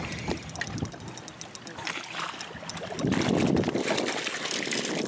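Lake water lapping and wind on the microphone, with a louder splash about three seconds in as a hooked smallmouth bass thrashes at the surface.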